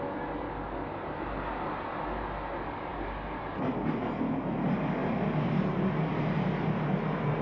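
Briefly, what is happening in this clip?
Diesel trains passing at speed: a loud, steady rush of engine and wheel noise.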